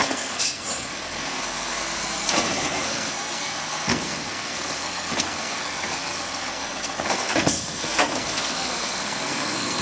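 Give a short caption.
Automated side-loader garbage truck collecting curbside carts: the diesel engine and hydraulic arm run steadily, broken by repeated sharp thumps and clatter as carts are lifted and dumped, and by hisses of the air brakes as the truck stops and starts.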